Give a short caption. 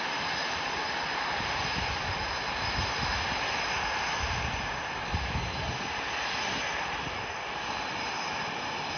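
Jet engines running steadily: a continuous rushing noise with a high turbine whine held throughout.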